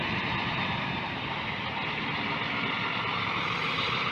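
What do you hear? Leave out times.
Scania P 440 XT 8x4 truck's 13-litre straight-six diesel running at low speed as the truck moves slowly past.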